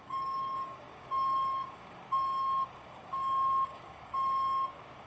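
Delivery van's reversing alarm beeping as it backs up: a steady single-pitched beep about once a second, six times, stopping near the end, over the faint run of the van's engine.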